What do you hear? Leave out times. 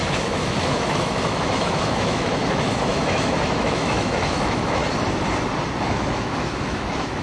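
Long freight train of container wagons running across a steel-decked through-truss railway bridge: a steady, loud noise of wheels on rails and the steel deck.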